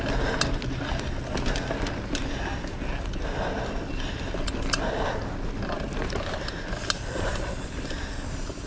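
Mountain bike riding over a dirt trail: steady tyre and wind noise with a low rumble, the bike rattling over the rough ground and a few sharp clicks.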